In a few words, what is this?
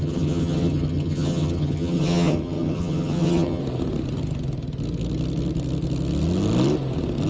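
race car engine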